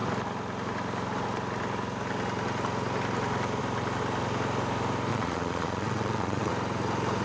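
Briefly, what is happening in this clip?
Motor-driven mincer-style grinding mill running steadily under load while it grinds a chili mixture for sambal, a constant even drone with no breaks.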